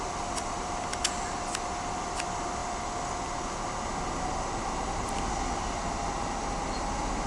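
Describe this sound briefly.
ČD class 754 diesel locomotive hauling a passenger train past the platform.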